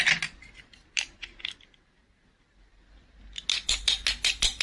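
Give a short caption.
Small plastic princess dolls and their clip-on plastic dresses clicking and rustling as hands rummage through them in a bowl. The sound comes in bursts: quick runs of clicks, and longer spells of rustling.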